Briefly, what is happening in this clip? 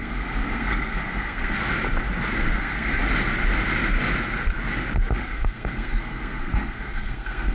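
Wind rumbling over a helmet-mounted camera's microphone as a horse gallops across turf.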